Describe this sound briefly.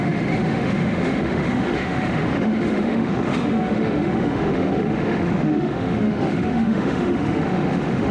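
Train of passenger coaches hauled by Class 47 diesel locomotives rolling past on departure, wheels clattering over the rail joints under a steady rumble. A steady high whine runs over it.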